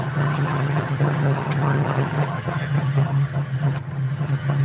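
Excavator engine running steadily, with a few crunches of sheet metal as its bucket presses down on a Honda station wagon's roof.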